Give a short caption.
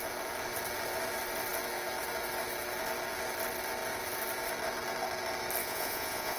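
Violet ray high-frequency electrotherapy machine running, its glowing glass electrode and coil giving a steady electrical buzz.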